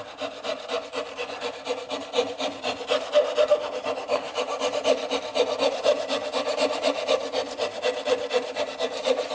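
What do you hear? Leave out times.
Flush-cut saw cutting the protruding wedges off wedged through-tenons flush with the wood, in quick steady back-and-forth strokes.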